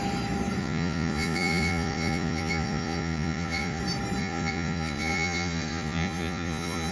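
CNC Shark router spindle carving wood with a 2 mm bit, together with a shop vacuum nozzle sucking up the chips at the cut. The result is a steady mix of vacuum rush and spindle whine, with short higher-pitched cutting sounds now and then.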